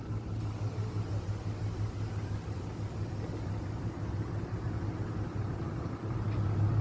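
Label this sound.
truck engine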